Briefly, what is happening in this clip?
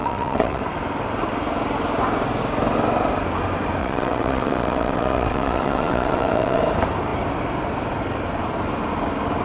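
Honda CRF250L's single-cylinder engine running under way, its pitch rising and falling with the throttle.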